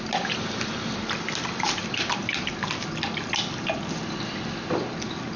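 Paintbrushes tapping and dabbing against a plastic paint palette and water cup: light, irregular clicks and drip-like plinks, several each second.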